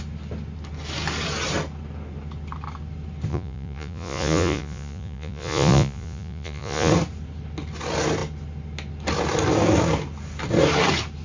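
A knife drawn along a wooden straightedge, cutting through a sheet of cardboard in about eight separate scraping strokes, over a steady low hum. A few sharp knocks near the end.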